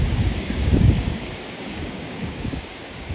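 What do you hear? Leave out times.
Gusty wind blowing through bare trees, with gusts buffeting the microphone as a low rumble.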